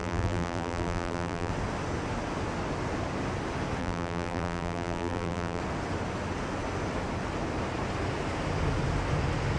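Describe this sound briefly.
Steady rush of churning water in a wastewater treatment plant's aeration tanks.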